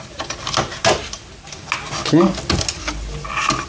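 A handful of sharp, scattered plastic and metal clicks as the old door microswitch is worked free of its mount in the plastic grinder housing of a Saeco Royal coffee machine.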